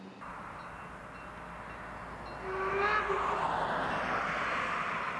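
Narrow-gauge steam locomotive's whistle: one short blast about two and a half seconds in, followed by a steady rushing noise.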